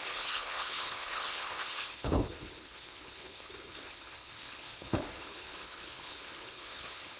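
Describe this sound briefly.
Flour-coated chicken breast pieces sizzling steadily in hot oil in a frying pan on medium heat.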